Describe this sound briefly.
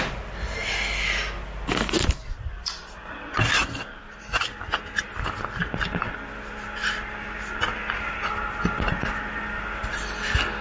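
Handling noise from a camera being picked up and moved by hand: irregular rubbing, rustling and sharp clicks and knocks.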